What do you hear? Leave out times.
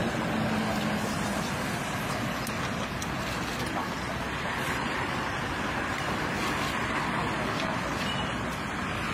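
Steady road traffic noise with a vehicle engine running nearby.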